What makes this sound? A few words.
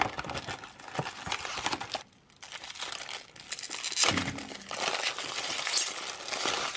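microwave oven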